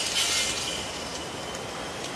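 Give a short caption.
Clear plastic bags crinkling as small parts are handled and unwrapped, in a few short rustles.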